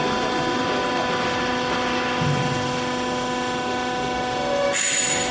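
Steady machine hum made of several even tones. Near the end comes a short, louder burst of rustling, about a second long, as clothes and the woven sack are handled.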